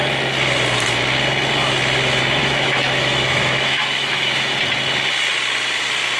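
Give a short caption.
Bobcat 320 mini-excavator's diesel engine running steadily.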